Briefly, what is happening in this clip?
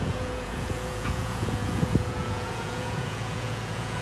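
Caterpillar M315D wheeled excavator's diesel engine running steadily as the machine drives off, with a steady whine over the low hum.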